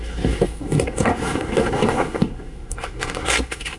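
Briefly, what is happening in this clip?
Hand work on a wire pass-through in a van's foil-insulated body panel: crinkling of the foil insulation and tape, with scattered sharp clicks and knocks.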